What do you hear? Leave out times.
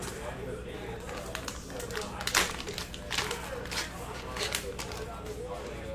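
Silver foil card-pack wrapper crinkling and tearing as it is pulled open by hand.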